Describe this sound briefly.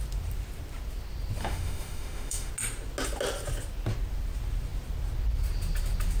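Scattered small clicks and taps with a few short scratchy rustles, from handling brushes and paint pots while painting fabric, over a low steady hum.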